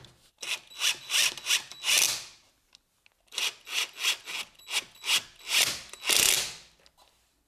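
Cordless Parkside impact wrench spinning a car's wheel bolts into the hub in a string of short trigger bursts, each spinning up and winding down. The bursts come in two runs and stop a couple of seconds before the end.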